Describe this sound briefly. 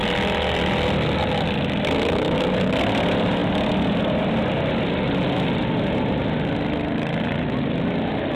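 Several racing riding lawn mowers' small engines running together on the track, their pitches rising and falling as the riders throttle up and ease off.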